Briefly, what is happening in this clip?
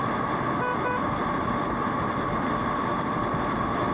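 Aprilia SR 150 scooter riding at cruising speed on a highway: a steady drone of engine, wind and road noise with a constant high hum.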